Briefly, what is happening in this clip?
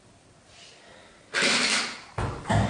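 Movement noise from a person at a desk and chair.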